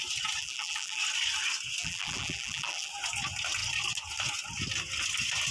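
Live freshwater crabs clicking and scraping against an aluminium basin holding a little water, with the crackle of a crab's shell and legs being pulled apart by hand. A steady high hiss lies underneath.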